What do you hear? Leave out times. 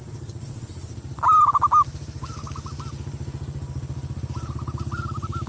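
Zebra dove cooing.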